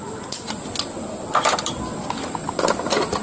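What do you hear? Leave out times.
Fujikura 22S fibre-optic fusion splicer being worked by hand: sharp clicks and snaps of its lid and fibre clamps as the fibre is loaded and handled.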